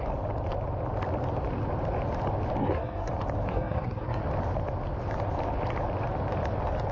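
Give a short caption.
Steady road noise of a car driving in the rain, tyres hissing on wet pavement, with many small irregular ticks of raindrops striking the car.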